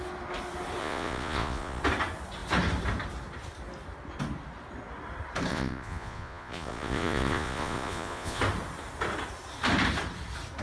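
Frameless glass partition panels sliding along their track, a rolling noise broken by several sharp knocks as panels are pushed and stop against one another; the loudest knock comes near the end.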